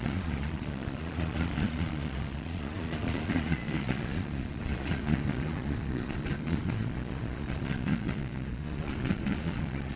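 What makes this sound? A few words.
freight train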